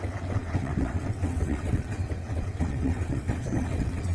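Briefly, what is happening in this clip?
Passenger express of ICF coaches rolling past at speed, wheels clattering over the rail joints.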